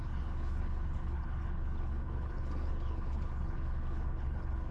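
Small boat's outboard motor running steadily at trolling speed, an even low hum.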